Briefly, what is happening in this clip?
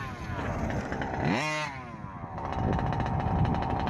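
Losi 5ive-T 1/5-scale RC truck's OBR 47cc two-stroke gas engine revving hard and easing off over and over as the truck is driven across dirt.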